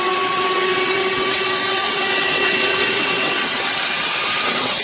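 DeWalt router running at full speed, its bearing-guided bit trimming excess laminate flush along a countertop edge: a steady motor whine over the hiss of the cut.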